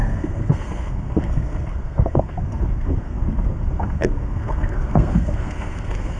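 Wind buffeting the microphone and water moving around a small inflatable boat, with scattered light clicks and knocks from the rod and reel as a fish is wound up from deep water.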